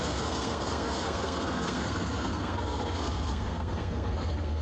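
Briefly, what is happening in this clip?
Boeing 737-800's two CFM56-7B turbofan engines at takeoff thrust: loud, steady jet noise as the airliner rolls, lifts off and climbs away.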